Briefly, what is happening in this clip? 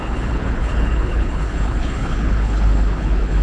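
Street traffic ambience: vehicles running.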